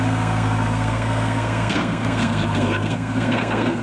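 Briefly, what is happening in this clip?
ASV RC-85 Posi-Track compact track loader's diesel engine running.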